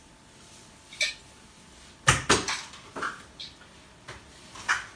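Knocks and clatter in a small kitchen: a sharp click about a second in, a loud double bang just after two seconds, then several lighter knocks, as of a body bumping against the counter, cupboards and things on them.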